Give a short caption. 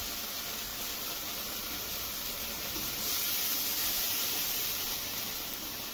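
Potatoes in spice paste and a little water sizzling and bubbling in a wok as they are cooked down, with a spatula now and then knocking and scraping against the pan.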